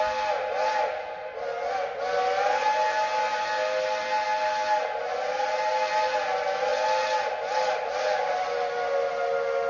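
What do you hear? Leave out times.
Steam whistles of Shay geared locomotives blowing in one long, continuous chord of several notes, the pitches wavering.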